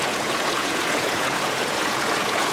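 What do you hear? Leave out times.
Shallow stream rushing over rocks in small cascades: a steady wash of flowing water.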